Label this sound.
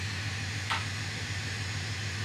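torch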